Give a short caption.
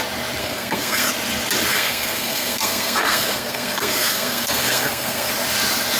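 Steel spatula stirring and scraping elephant foot yam and drumstick pieces through masala in a hot kadai: a steady frying sizzle under irregular sharp metal clicks and scrapes against the pan.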